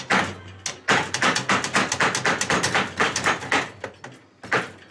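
A hammer strikes metal on the rear skid axle of a snowmobile, knocking at the tight, corroded axle to drive it out. There is a quick run of blows about five a second, a short pause, then a few more near the end.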